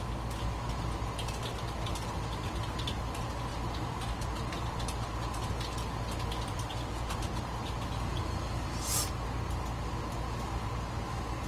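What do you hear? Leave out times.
Light, scattered clicking of a computer keyboard over a steady low hum.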